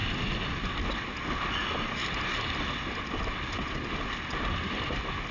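Windsurf board planing over choppy water: a steady rush of water and spray along the hull with wind on the microphone, and a few brief knocks from the chop. The board is dragging with two strands of seaweed caught on its fin.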